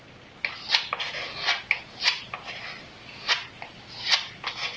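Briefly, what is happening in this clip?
Small metal filler knife scraping two-pack filler into countersunk screw holes on an MDF window board.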